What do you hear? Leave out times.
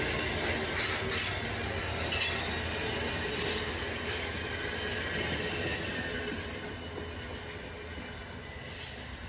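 Amtrak Northeast Regional passenger train's Amfleet coaches rolling past on the rails, wheels clicking over rail joints.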